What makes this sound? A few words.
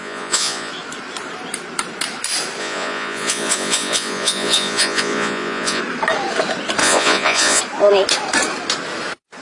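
hammer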